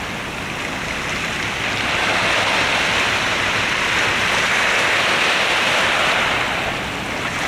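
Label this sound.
waves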